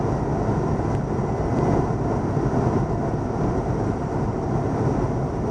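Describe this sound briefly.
Cockpit noise of a 1977 Cessna 172N in flight on final approach: its four-cylinder Lycoming engine and propeller running steadily, with rushing air.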